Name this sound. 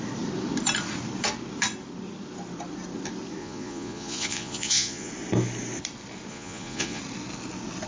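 pot and oil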